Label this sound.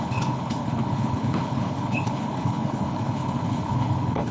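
bar spoon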